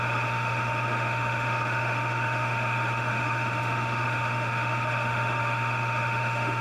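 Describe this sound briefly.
Hot air rework gun blowing steadily, a constant rush of air with a fan whine, as it heats a surface-mount inductor to desolder it.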